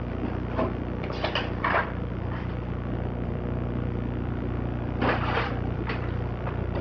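Scattered short clicks and clatters of equipment being handled on a workbench, over a steady low hum.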